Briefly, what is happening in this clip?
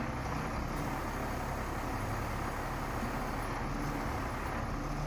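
International DT466E diesel engine idling steadily, a low even hum.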